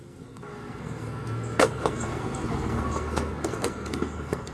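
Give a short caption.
Sharp clicks and light rattles of a screwdriver working out the front-panel screws of a scooter, metal tool tapping on screw heads and plastic.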